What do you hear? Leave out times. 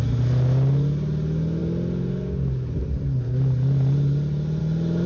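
Chevrolet Camaro Z28's 7.0-litre V8 accelerating on the road.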